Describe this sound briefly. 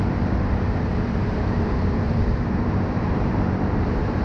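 Linhai 500 ATV's single-cylinder four-stroke engine running at a steady cruising pitch under way, mixed with wind rushing over the microphone and tyre noise on the asphalt.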